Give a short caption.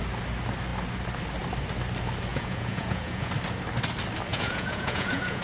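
Hoofbeats of a thoroughbred mare cantering on a sand arena, over a steady background hiss.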